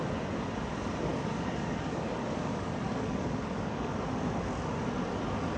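Steady, even outdoor background noise with no distinct events.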